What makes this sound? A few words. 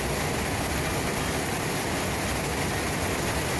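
rain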